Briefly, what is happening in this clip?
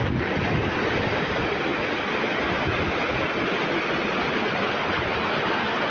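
River water rushing steadily over rocks in shallow rapids.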